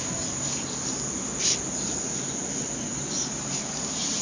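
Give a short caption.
Insects trilling steadily at a high pitch, with a few soft clicks.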